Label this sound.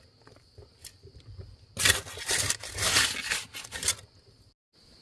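chopping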